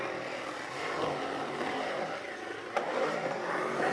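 Skateboard wheels rolling on a concrete bowl, a steady rushing roll that swells as the skater carves, with a sharp click about three seconds in and the roll getting louder near the end.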